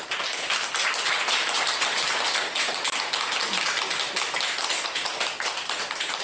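Applause from many hands clapping, a dense, steady patter of claps that starts suddenly.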